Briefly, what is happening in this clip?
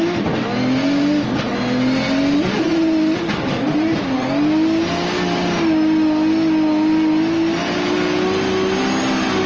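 Drift car engine at high revs, its note repeatedly climbing and dropping as the throttle is worked through a run, with tyre squeal at times.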